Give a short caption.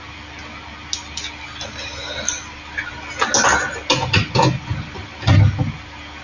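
SD card and SD card reader being handled and plugged into the computer.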